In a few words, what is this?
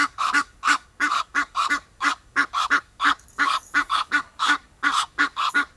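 goose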